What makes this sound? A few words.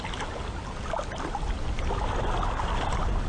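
waves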